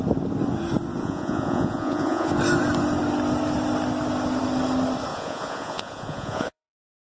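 Motorboat engine running steadily across the water as the boat circles, a low steady hum. The sound cuts off abruptly about six and a half seconds in.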